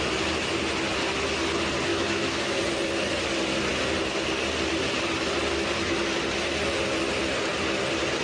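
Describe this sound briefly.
Motorcycle engines running loud and steady at high revs, the bikes circling inside a globe-of-death (maut ka gola) show.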